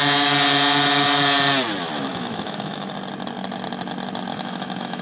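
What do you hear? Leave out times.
Small engines of a twin-engine radio-controlled Canadair model aircraft running with propellers turning.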